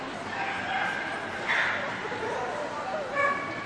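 A dog barking in a large, echoing show hall: two short barks, the first just under two seconds in and the second about three and a half seconds in, over the murmur of a crowd.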